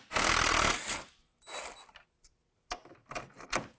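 Cordless ratchet with a 10 mm socket spinning out a bolt in one burst just under a second long, followed by a few light clicks as the socket and bolt are handled.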